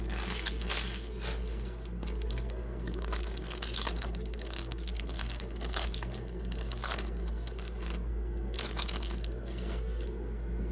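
Foil wrapper of a Bowman Chrome baseball card pack being torn open and crinkled by hand, an irregular run of rustling and crinkling over a steady low hum.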